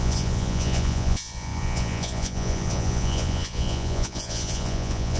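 A metal spatula scraping and knocking on a large flat iron tawa griddle: scattered clicks and short high scrapes over a steady low rumble.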